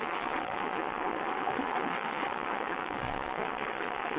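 Fast river water rushing steadily past the wader, white water over rocks.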